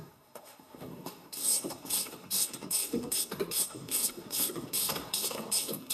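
Ratchet wrench clicking in quick, even strokes, about three a second, undoing the hub nut on the trailer's bogie wheel.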